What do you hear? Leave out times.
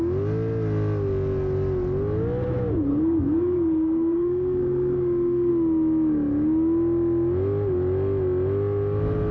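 Jet sprint boat's engine running hard through a race course.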